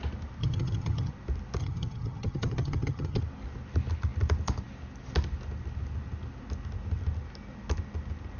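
Typing on a computer keyboard: irregular runs of keystroke clicks with short pauses between them.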